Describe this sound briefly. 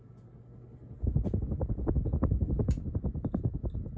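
ERS American Art Series ceiling fan running with a low steady motor hum.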